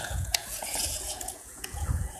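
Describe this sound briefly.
Water lapping and splashing against shoreline rocks, with low gusts of wind rumbling on the microphone. Scattered sharp clicks and knocks run through it.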